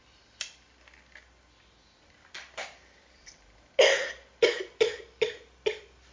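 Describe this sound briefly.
A boy coughing, sick with a cold coming on: a few light coughs.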